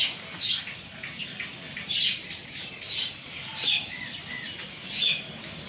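Small birds chirping in short, repeated calls about once a second, over a low, steady background noise. A single sharp knock comes near the end.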